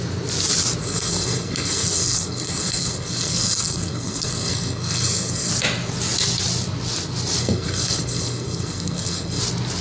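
Wooden rolling pin rubbing back and forth over a sheet of white dough, in repeated rubbing strokes about once a second, with a few sharp clicks; the loudest clicks come about midway.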